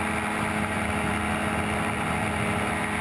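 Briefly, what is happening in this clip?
Gyrocopter engine and propeller running steadily in flight, an even drone heard from an open cockpit with a constant rush of wind noise over it.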